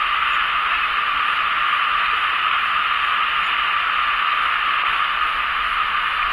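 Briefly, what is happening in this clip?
Steady rush of running river water.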